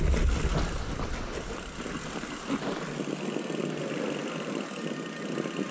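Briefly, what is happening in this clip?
Mountain bike rolling fast down a snow-covered trail, heard from a camera on the bike: a steady rush of tyre and air noise with a few short knocks and rattles from the bike.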